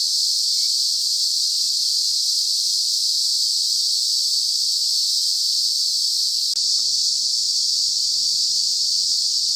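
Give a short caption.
Male cicadas singing: a loud, steady, unbroken high-pitched buzz.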